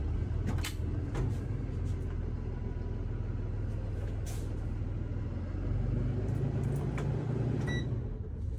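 Cummins B6.7 diesel engine of a 2024 Thomas C2 school bus idling with a steady low rumble, heard from the driver's seat. A high warning beep stops just after the start, a few switch clicks sound, the engine is louder for a couple of seconds near the end and then dies away.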